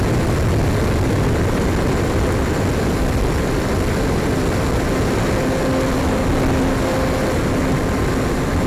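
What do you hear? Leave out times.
RC airplane's motor and propeller running steadily in flight, heard from a camera on board the plane, with heavy wind rush over the microphone.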